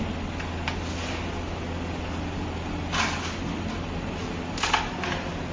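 Carrom striker flicked across the board, clacking sharply into the coins. There is a clack about three seconds in and a louder double clack just before five seconds, over a low steady hum.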